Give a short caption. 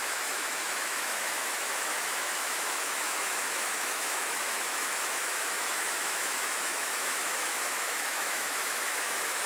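A waterfall's white water rushes down sloping rock ledges, a steady, loud rush of water.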